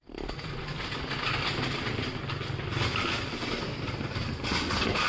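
Electric go-kart running on an electric longboard's motor, rolling over brick paving with a steady rumble of wheels and motor. It grows louder about five seconds in.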